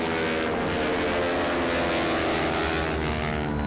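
A formation of aerobatic display jets passing overhead: loud, steady engine noise whose pitch falls steadily as they go by.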